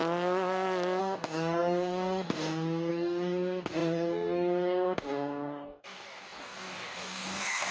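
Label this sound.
rally car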